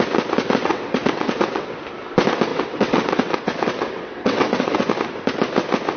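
Fireworks going off: rapid strings of sharp cracks and pops, with heavier bangs at the start, about two and a half seconds in and about four and a half seconds in.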